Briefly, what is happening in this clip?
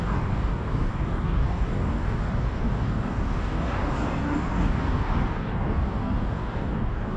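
City street traffic: a steady rumble of road noise from cars and vans on a multi-lane avenue.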